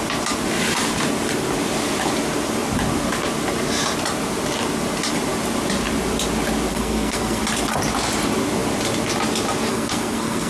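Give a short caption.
Scattered light clicks and taps of a cat's claws and paws on a plastic basin as it climbs out.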